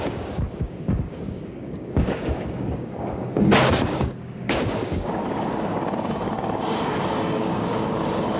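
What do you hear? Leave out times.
Battlefield weapons fire.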